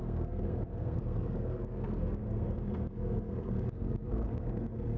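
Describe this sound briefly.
Motorcycle engine running steadily at low revs as the bike rolls slowly, heard close up from a camera mounted on the bike, with a strong low rumble.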